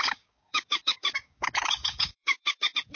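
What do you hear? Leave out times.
Common moorhen calls from a lure recording.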